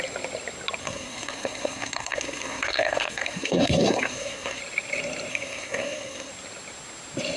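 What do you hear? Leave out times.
Underwater sound of moving water and bubbling.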